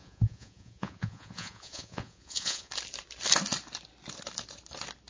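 Foil wrapper of a Topps Star Wars trading card pack crinkling and tearing as it is opened by hand, in crackly clusters that are loudest about two and a half to three and a half seconds in.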